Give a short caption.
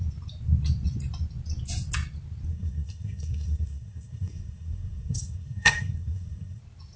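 A person chewing a mouthful of tender lobster meat close to the microphone: a soft, low, uneven chewing sound, with a few sharp clicks scattered through it.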